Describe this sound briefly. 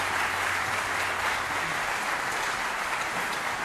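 Theatre audience applauding.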